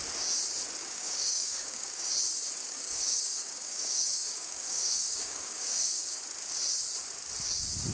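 Jungle insects buzzing in a shrill, high chorus that swells and fades in a steady pulse, about three swells every two seconds, over a steady wash from the nearby ocean. A deeper rumble rises near the end.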